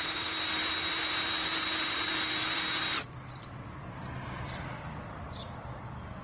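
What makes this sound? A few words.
drill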